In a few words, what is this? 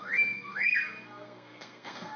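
whistle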